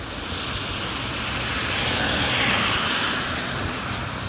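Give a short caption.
Traffic passing in heavy rain on a wet interstate.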